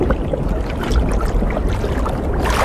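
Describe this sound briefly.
Underwater ambience.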